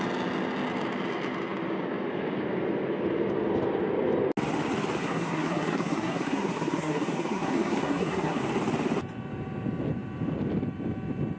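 Loud steady rushing noise, broken by a sudden cut a little before halfway. About three-quarters in it changes to an MV-22 Osprey tiltrotor flying: a steady hum of several tones from its engines and proprotors, with a beating pulse.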